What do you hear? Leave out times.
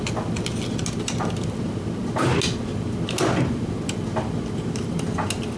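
Small clicks and ticks from the metal and plastic parts of a princess phone's rotary dial as a part is squeezed into the dial spring and turned until it seats.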